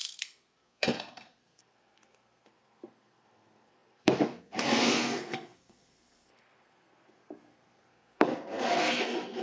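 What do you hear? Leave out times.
Kitchenware being handled on a wooden tabletop: four short scraping rubs, each starting with a light knock.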